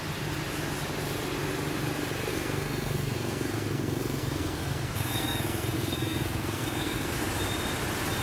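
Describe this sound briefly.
Street traffic: motorbike engines running and passing, rising and falling in pitch over a steady low rumble.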